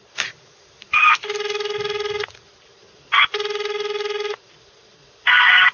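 Telephone ringback tone heard through a mobile phone's speaker: two one-second rings about two seconds apart, each preceded by a short loud burst, with a third burst near the end and a click about half a second in. It is the line ringing while the call waits to be put through to technical support.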